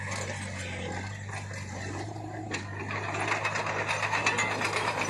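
Loaded dump trucks running with a steady low engine hum. About halfway through, a rapid metallic clatter starts and grows louder.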